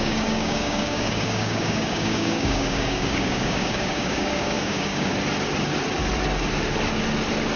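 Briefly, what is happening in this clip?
Small waterfall in a rocky stream, water rushing and splashing steadily.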